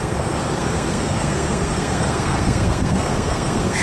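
Steady outdoor hiss with a thin, unchanging high drone of insects, and a few low rumbles of wind on the microphone in the second half.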